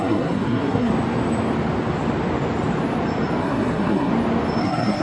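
JR Kyushu 800 series Shinkansen train pulling into the platform and slowing: a steady rush and rumble of the moving cars. A faint high whine comes in near the end as it brakes toward a stop.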